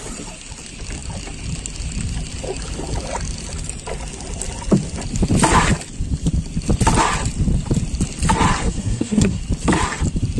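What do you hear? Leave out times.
Water lapping against a small wooden canoe's hull, with wind on the microphone.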